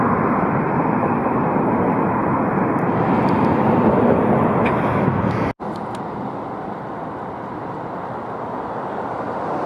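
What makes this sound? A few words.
traffic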